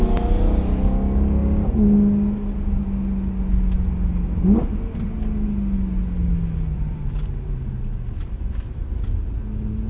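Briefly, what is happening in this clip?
BMW M3 E92's 4.0-litre V8 heard from inside the cabin under hard acceleration, revs climbing and dropping back with each quick gear change.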